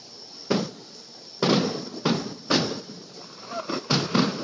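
Aerial firework shells bursting in a quick, uneven series of about seven bangs, each trailing off in an echo.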